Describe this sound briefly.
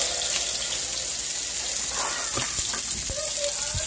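Fish fillets sizzling in hot oil in a frying pan as a metal spatula turns them.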